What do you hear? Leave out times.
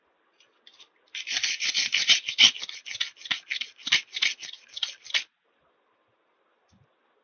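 Wet abrasive paper wrapped on a ruler, rubbed in quick back-and-forth strokes along a steel scissor blade to sharpen it: a dense, steady scraping.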